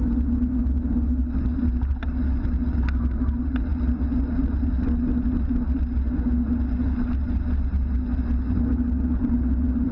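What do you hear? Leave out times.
Steady low wind and road rumble on a bicycle-mounted action camera while riding in traffic.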